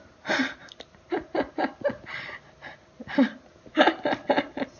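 A toddler giggling and laughing in a run of short, breathy bursts.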